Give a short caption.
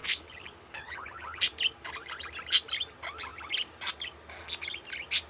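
Budgerigar chirping.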